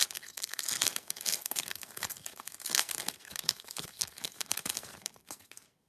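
Trading-card pack wrapper crinkling and tearing as a pack is ripped open and its cards pulled out, a dense run of fast crackles close to the microphone that stops abruptly near the end.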